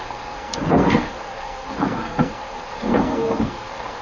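Steel parts of a cast-iron bench plane handled during disassembly: a sharp click, then a few light knocks and scrapes as the iron and chip breaker are lifted out of the plane body.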